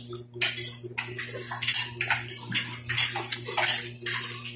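Close-up eating sounds: irregular chewing, with small clicks and scrapes of fingers and fried fish on a plate, and one sharper click about two seconds in.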